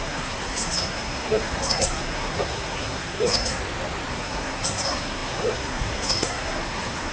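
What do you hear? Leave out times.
Green violetear hummingbird singing.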